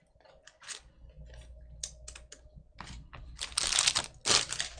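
Foil trading-card pack wrappers crinkling and tearing as they are handled, with a few light clicks at first and louder rustling bursts near the end.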